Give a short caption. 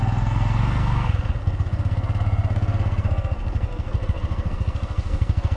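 Motorcycle engine running under way on a rough dirt track, its pitch rising and falling several times as the throttle opens and closes.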